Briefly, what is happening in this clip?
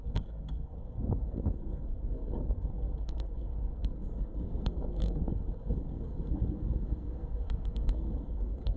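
Low wind noise on the microphone of a bicycle-mounted action camera, with tyres rolling on rough asphalt, and scattered clicks and rattles from the road bike as it rides over the surface.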